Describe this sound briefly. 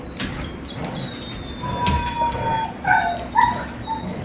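Two dogs, a hound and a lab-hound mix, playing tug of war over a toy.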